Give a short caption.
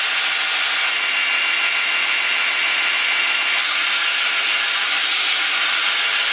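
Belt grinder running while the face of a 1045 steel hammer head is ground against the belt.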